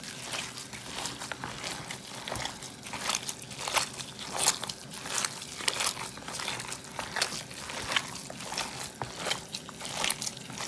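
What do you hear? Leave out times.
Minced meat mixed with raw egg and spices being kneaded by a rubber-gloved hand in a bowl.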